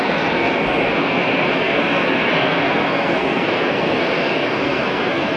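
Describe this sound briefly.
Jet aircraft engines.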